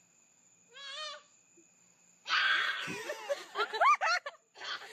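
A toddler crying in fright: a short wavering whimper about a second in, then from about halfway through loud, wavering wails.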